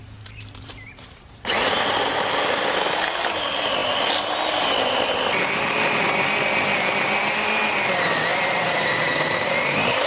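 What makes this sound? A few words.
electric chainsaw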